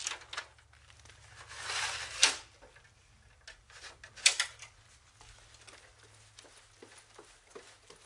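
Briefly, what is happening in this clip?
Aluminium wheelchair ramp being handled and set into place.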